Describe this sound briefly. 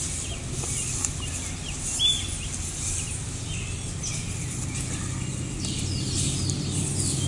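Rural ambience of birds calling.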